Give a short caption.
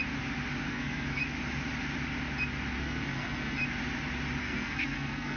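Handheld induction brazing heater running steadily while it heats a copper tube joint to brazing temperature.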